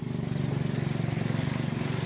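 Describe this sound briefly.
Small wooden longboat's motor running steadily with an even, rapid putter, over the rush of water past the hull.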